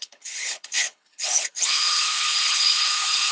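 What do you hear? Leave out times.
Electric power tool, drill-like, run in repeated short bursts and a few longer steady runs, each with a steady high whine.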